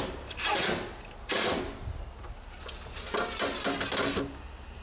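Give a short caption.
Cordless drill driving screws into the house wall: a series of short whining motor runs, the pitch shifting as it speeds up and bogs under load, with pauses between screws.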